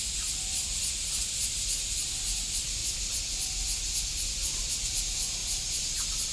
Beitou, Taipei - Community Park
Summer evening, the park, Cicadas chirping, The frogs, Dog barking, Binaural recordings